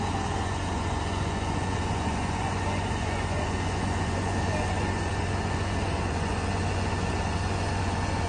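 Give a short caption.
Diesel engines of two tractors, a Sonalika 750 and a New Holland 3630, running hard under load as they pull against each other in a tug of war. A steady low drone holds throughout, with faint voices of onlookers over it.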